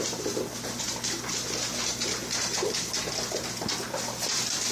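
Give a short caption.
Two small puppies playing on a tile floor: rapid clicking and skittering of claws on the tiles, with small puppy whimpers and yips.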